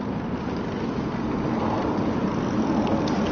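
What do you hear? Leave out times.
Steady wind rush on the microphone of a handlebar-mounted camera while cycling. A car passes on the adjacent road.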